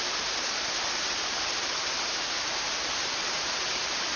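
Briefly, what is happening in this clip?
Steady rush of water churning in a concrete trout pool, an even hiss with no breaks.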